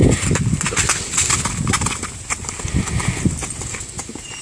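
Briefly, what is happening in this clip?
A horse's hooves beating on the dirt of a round pen as it canters.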